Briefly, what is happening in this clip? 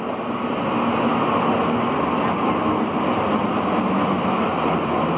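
Cabin noise of a Concarril NS-88 rubber-tyred metro train running at speed through a tunnel: a loud, steady rush with a constant hum underneath.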